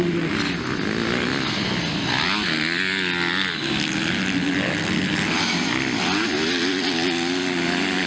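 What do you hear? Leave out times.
Several motocross dirt bikes racing, their engines revving up and down without a break, one engine note over another.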